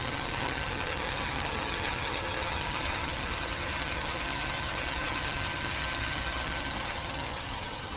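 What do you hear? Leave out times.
Skoda Favorit's 1.3-litre four-cylinder petrol engine idling steadily. The owner says this idle sometimes peters out at traffic lights when the car has not been driven regularly.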